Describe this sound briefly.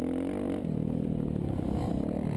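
Kawasaki KX motocross bike's engine revving up and dropping back again and again as it is ridden hard around a dirt track, heard from the rider's helmet.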